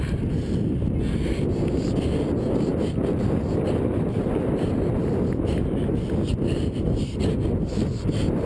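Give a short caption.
Wind buffeting the microphone: a steady, loud low rumble throughout.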